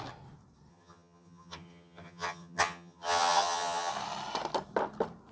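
A battery pack clicks onto a corded electric drill converted to run on an 18 V Makita battery, after a few lighter clicks of handling, then the drill motor runs with no load for about a second and a half and stops, followed by a few more clicks.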